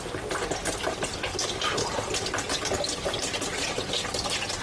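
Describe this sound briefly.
Old petrol poured in a thin stream from a metal can into a plastic parts tray, splashing and trickling steadily.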